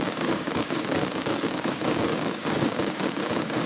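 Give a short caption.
Fireworks display: a dense, continuous barrage of crackling and bangs running together with no gaps.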